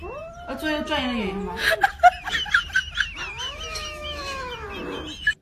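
Ginger kitten meowing: two long meows that rise and fall in pitch, about half a second in and again from about three and a half seconds in, with a person's voice alongside.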